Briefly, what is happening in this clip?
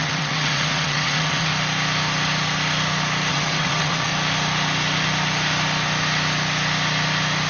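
Engine of the aerial work lift idling steadily, a constant hum that keeps the hydraulic boom powered while the basket is held up at the pole.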